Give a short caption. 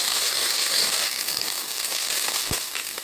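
Dried salted threadfin bream frying in hot oil in a nonstick pan.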